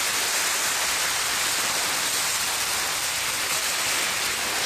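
Steady, even hiss of ocean surf washing on the shore.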